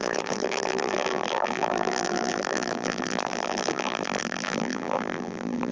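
Dash cam power cable being tucked into the gap between the headliner and the windshield: a run of small clicks and rubbing, with a couple of thin squeaky tones in the first half.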